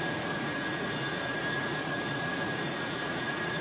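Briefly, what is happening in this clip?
Automatic powder-liquid intensive mixer running steadily as it churns white powder into a vortex in its stainless-steel bowl. It makes a constant, loud rushing noise with a high, steady whine.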